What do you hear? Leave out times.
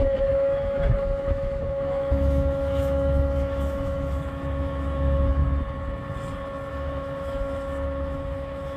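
Diesel engine of a tracked lifeboat launch-and-recovery tractor running steadily with a constant whine.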